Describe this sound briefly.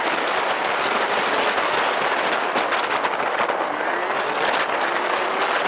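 Steady rushing wind and road noise from a moving motorcycle.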